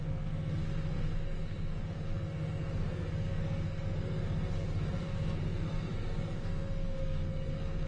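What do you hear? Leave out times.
Engine of a snow-plowing machine running steadily under a low drone, with a thin whine that wavers slightly in pitch.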